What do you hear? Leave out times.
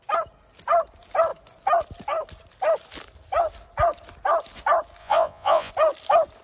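A 10-month-old beagle giving tongue while trailing a rabbit by scent.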